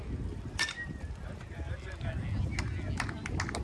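A baseball bat hits a pitched ball about a second in: one sharp crack with a brief ring after it. Scattered hand clapping from spectators starts near the end.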